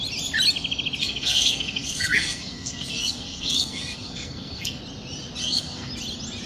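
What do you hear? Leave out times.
Wild birds chirping and calling.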